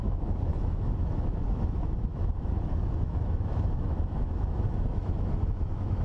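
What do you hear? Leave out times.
Single-cylinder dual-sport motorcycle engine running steadily at cruising speed, mixed with heavy wind rush on the bike-mounted microphone and tyre rumble from the dirt surface.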